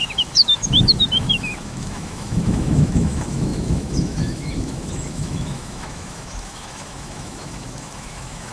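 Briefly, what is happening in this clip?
Thunder rumbling in several long rolls over steady rain.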